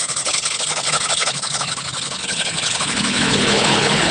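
A hand-held fine whetstone scrapes in quick strokes along the steel blade of an egrek, an oil-palm harvesting sickle. From about two and a half seconds in, a motor vehicle's engine comes up and grows louder until it is the loudest sound.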